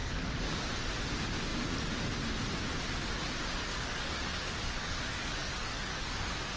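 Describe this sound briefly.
Steady rain with rumbles of thunder.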